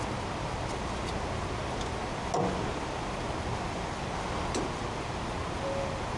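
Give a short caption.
Hands handling a small plastic valve fitting and a roll of thread-seal tape: faint small ticks over a steady background.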